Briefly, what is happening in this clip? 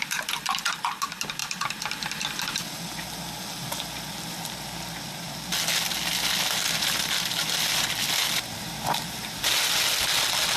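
Chopsticks beating eggs in a glass measuring cup.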